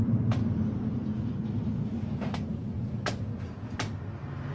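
A meat cleaver chopping a whole duck on a thick wooden chopping block: four sharp chops, spaced unevenly, the last two about a second apart. Under them, a loud low rumble of a passing vehicle slowly fades.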